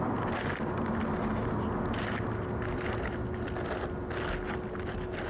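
Gloved hands tossing sauced brisket cubes in aluminium foil: soft handling of the wet meat with a few faint crinkles of the foil, about half a second in and midway, over low steady background noise.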